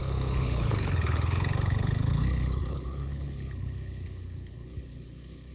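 KTM 390 Adventure's single-cylinder engine pulling away at low revs across grass, growing louder for about two seconds and then fading as the bike rides off.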